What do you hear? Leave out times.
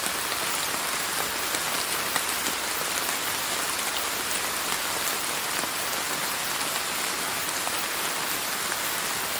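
Steady rain, an even hiss of falling drops that holds at one level throughout.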